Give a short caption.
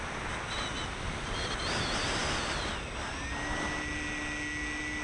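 Wind rushing over an onboard camera on a Multiplex FunCub electric RC plane in flight, with the whine of its electric motor and propeller.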